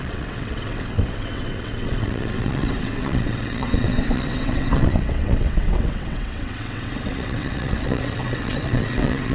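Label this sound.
motorcycle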